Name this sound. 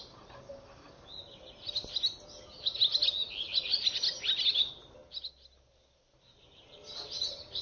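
birds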